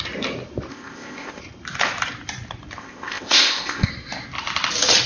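A plastic cat-treat packet being handled: a few brief crinkles, with one louder crinkle about three and a half seconds in and a soft knock just after.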